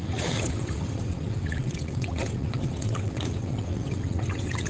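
Light water splashing and scattered small clicks and taps as hands pick live shrimp off a wet fiberglass boat floor, with a louder splash about half a second in, over a low steady hum.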